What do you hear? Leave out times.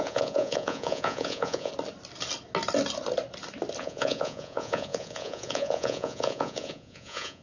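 Wooden spatula stirring a thick paste of ground amla and sugar in a stainless steel pot, scraping and knocking against the metal sides in quick, irregular strokes as the mixture starts to thicken.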